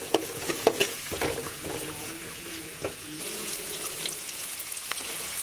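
Chopped onions sizzling in hot oil in a metal kadai, with a steady hiss. A spatula scrapes and taps against the pan in the first second or so.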